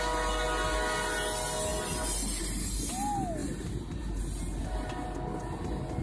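Freight locomotive horn sounding one steady chord for about two seconds, over the steady rumble and rattle of freight cars rolling past on the rails. A short swooping tone rises and falls about three seconds in.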